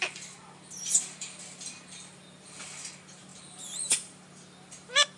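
Caged ring-necked parakeet calling: a few sharp clicks at first, two high sweeping screeches, then a quick run of short chirps near the end.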